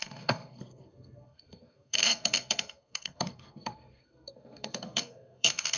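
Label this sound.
jewelry tool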